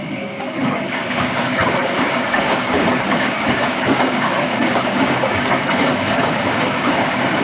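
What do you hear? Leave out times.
Zanussi Electrolux 1200 washing machine on a wash cycle.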